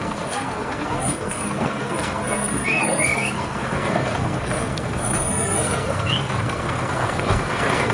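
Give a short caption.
Heavy Ashok Leyland truck's diesel engine running as it drives off along a rough track.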